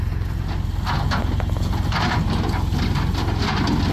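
An engine idling with a steady low rumble, with scattered light knocks and rustles over it.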